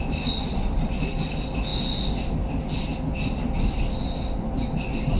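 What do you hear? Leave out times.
A Tyne and Wear Metro train running into an underground platform.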